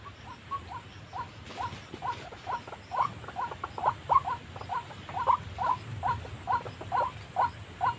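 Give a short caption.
White-breasted waterhen calling.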